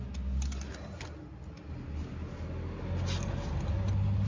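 Low rumble of a motor vehicle's engine, growing louder after about three seconds, with a few faint metallic clicks from a small nut and bolt being threaded by hand.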